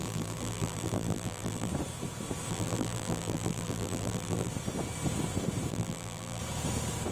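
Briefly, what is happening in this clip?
Fishing boat's engine running steadily under way, a continuous low drone.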